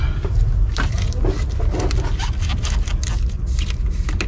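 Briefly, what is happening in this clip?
Plastic motor-oil bottles clicking and knocking as they are handled and swapped on a no-spill funnel while oil drains into the engine's filler, over a steady low rumble.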